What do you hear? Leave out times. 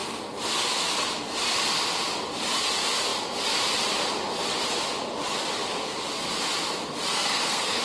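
Applicator pad on a pole being pushed back and forth over a hardwood floor, wiping on a coat.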